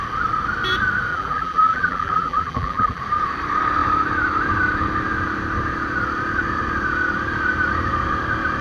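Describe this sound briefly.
Motorbike riding through town traffic, heard from the rider's seat: steady engine and road noise with a high wavering whine throughout.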